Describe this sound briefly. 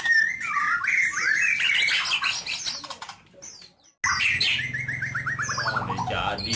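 White-rumped shama (Medan murai batu) in a cage singing at full volume: a long, varied run of whistled phrases that glide up and down.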